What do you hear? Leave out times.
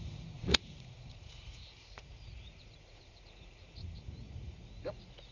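A golf iron striking the ball from the fairway.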